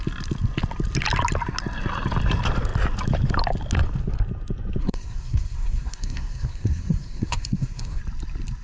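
Underwater sound picked up by a diver's camera: a constant crackle of short clicks over a low water rumble. A burst of bubbling, gurgling water runs from about a second and a half to three and a half seconds in.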